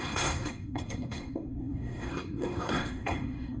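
Metal clinks and clanks from an aluminium transom wheel bracket and its pin as the wheel is handled, with two sharper clanks about half a second in and near three seconds in.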